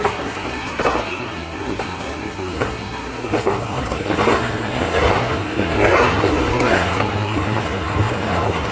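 Train running on the line, with a regular knock about once a second that grows louder from about three seconds in.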